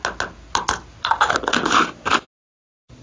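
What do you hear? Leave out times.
Clear ridged plastic screw lid being twisted on a small red strawberry-shaped plastic container.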